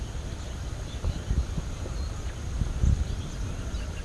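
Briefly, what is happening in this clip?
Outdoor ambience: wind rumbling on the microphone, a steady thin high hum, and scattered bird calls.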